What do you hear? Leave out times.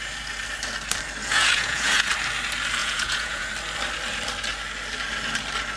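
Battery-powered toy car racing track running.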